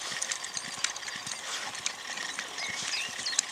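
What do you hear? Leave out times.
Horse's hooves beating on a sand arena surface at a canter, an uneven run of soft thuds and clicks.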